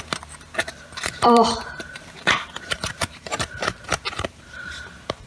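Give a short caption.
A thin metal pick scraping and prying caked grease and grime from around a motorbike's front sprocket: irregular small scratches and clicks.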